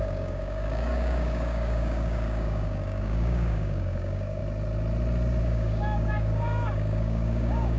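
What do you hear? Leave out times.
An off-road 4x4's engine running under load while an electric winch motor whines, reeling in its cable to pull the vehicle up a steep bank.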